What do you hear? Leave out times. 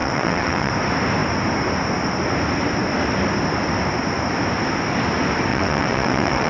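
NJ Transit electric-hauled commuter train approaching and passing close by: a steady loud rush of wheels on rail.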